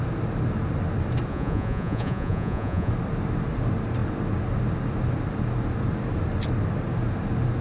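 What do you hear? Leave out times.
Steady in-flight cockpit noise of a Beechcraft Premier 1A business jet on descent: a constant rush with a faint steady tone underneath. A few faint ticks are scattered through it.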